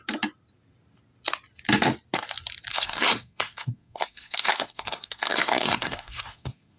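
Foil wrapper of a 2020 Prestige football card pack crinkling and crackling as it is pulled open and the cards are slid out, in several bursts.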